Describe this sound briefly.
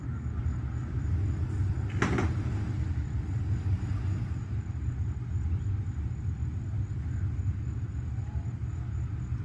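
Low, steady rumble of boat and truck engines running at a boat ramp as a pontoon boat is driven onto its trailer.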